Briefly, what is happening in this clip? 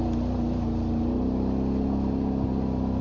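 ATV engines running and revving, their pitch rising and falling again and again as the quads ride rough trail.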